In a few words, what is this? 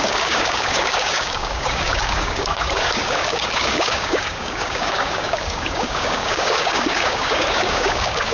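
water noise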